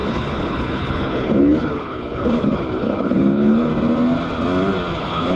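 Dirt bike engine revving up and down with the throttle, its pitch climbing and dropping several times and held for about a second near the middle.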